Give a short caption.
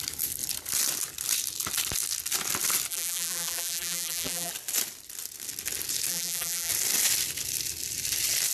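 Plastic shrink wrap being torn and peeled off a Blu-ray case by hand: rustling on and off, with occasional sharp clicks.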